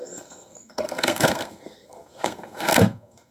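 Close handling noise: rustling and clattering knocks from someone moving right up against the microphone, in a few short bursts, the loudest about two and a half seconds in.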